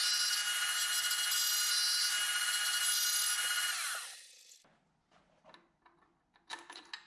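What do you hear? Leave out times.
A milling machine's end mill cuts the web of a cast aluminum power steering pump bracket, a loud, steady, high-pitched cutting noise with whining tones.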